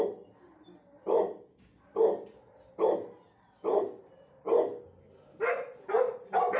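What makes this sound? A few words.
dog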